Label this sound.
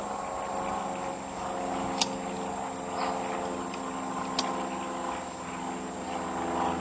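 motor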